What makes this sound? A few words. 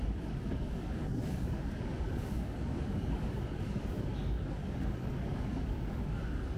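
train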